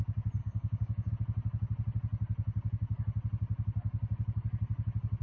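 A small engine idling steadily, a regular low throb of about ten beats a second.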